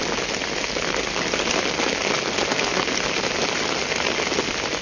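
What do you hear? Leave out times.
Steady rain falling, an even wash of many drops with no letup.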